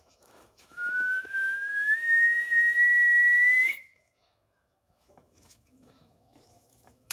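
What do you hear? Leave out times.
Whistling: a series of long whistled notes, most gliding slowly upward in pitch and one held level.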